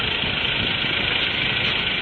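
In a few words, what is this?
car engine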